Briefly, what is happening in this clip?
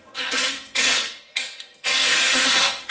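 Handheld power drill/driver run in several short bursts.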